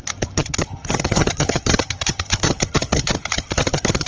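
Fireworks going off: a rapid, dense run of sharp cracks and pops, thinner for the first second and packed close together after that.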